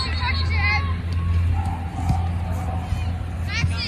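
Distant shouts and chatter of players and spectators at a soccer game, faint and scattered, over a steady low rumble. Two brief dull thuds come in the second half.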